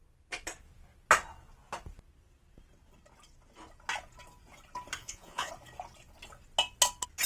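A spoon stirring lotus stem slices, turmeric and water in a pressure cooker: scattered clinks and scrapes against the pot with splashing water. The clinks are sparse at first and come thick and fast over the last few seconds.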